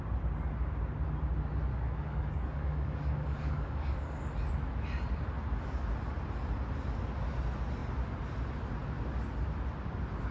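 Steady low background rumble with a light hiss over it, and a few faint short calls now and then.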